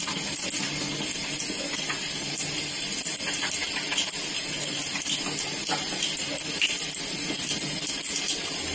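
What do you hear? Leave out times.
Water running steadily from a bathroom sink tap into the basin, with irregular small splashes as hands are rubbed and rinsed under the stream.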